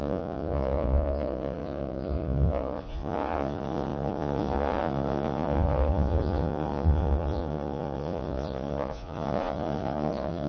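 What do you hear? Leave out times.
Skateboard wheels rolling steadily over rough pavement, with a few sharp clacks and knocks from the board along the way.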